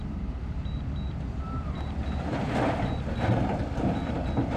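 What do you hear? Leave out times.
Diesel engines of heavy dump trucks and a wheel loader running steadily, while rock and dirt loads slide out of raised tipper beds with repeated knocks and clattering.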